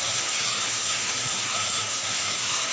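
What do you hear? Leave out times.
Small waterfall pouring into a flooded, muddy stream: a steady, even rush of water.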